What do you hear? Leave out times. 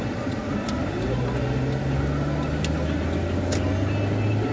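Car engine and tyre noise heard from inside the cabin while driving.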